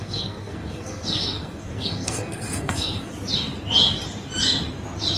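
A small bird chirping repeatedly in the background, short high calls that drop in pitch, about one or two a second.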